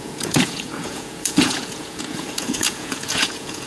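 Irregular wet squelches and sharp clicks in mud, about half a dozen in four seconds, the first the loudest.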